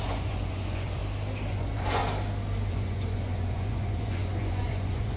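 Steady low mechanical hum under an even wash of background noise, with a brief rush of noise about two seconds in.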